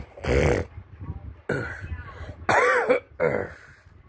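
A person coughing and clearing their throat in about five short, harsh bursts, one of them voiced with a rising and falling pitch.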